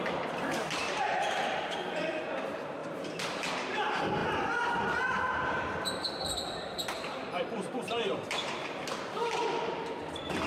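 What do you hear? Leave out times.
Hand-pelota rally: irregular sharp smacks of bare hands striking the hard ball and the ball hitting the walls and floor, echoing in the indoor court, with voices in the background.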